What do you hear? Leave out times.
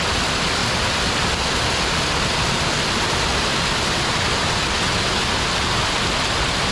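A small mountain waterfall cascading over rocks into a pool, a loud, steady rush of water.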